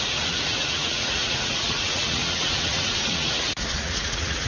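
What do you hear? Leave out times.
Shelled corn pouring from a grain auger into a steel grain bin: a steady hissing rush of falling kernels.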